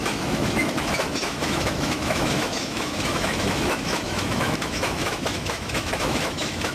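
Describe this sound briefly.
Freight train rolling past, the steel wheels of its loaded flatcars clattering over the rail joints in a steady clickety-clack.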